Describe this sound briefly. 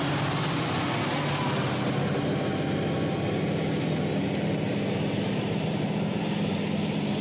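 Deutz-Fahr 9340 TTV tractor's six-cylinder diesel engine running steadily under load, pulling a reversible plough through the soil.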